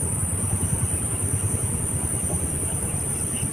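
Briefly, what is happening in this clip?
Outdoor ambience: wind rumbling on the microphone under a steady high-pitched insect drone.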